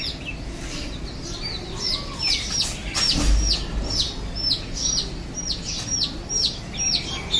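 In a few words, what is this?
bird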